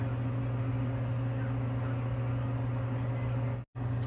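Kitchen exhaust fan running with a steady low hum and hiss. The sound drops out for a split second near the end.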